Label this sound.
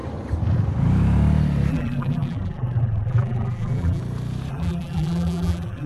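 car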